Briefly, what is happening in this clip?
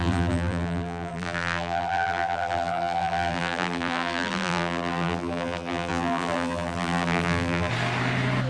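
Rally car engines running hard through a bend, the engine note rising and falling over and over as the throttle is worked and gears change.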